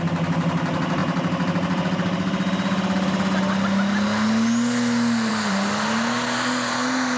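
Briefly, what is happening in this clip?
Turbocharged diesel engine of a Pro Stock pulling tractor running steadily at idle.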